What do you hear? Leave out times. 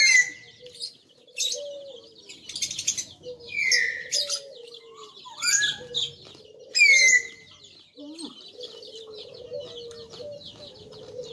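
Songbirds chirping and calling, with several loud whistles that slide down in pitch.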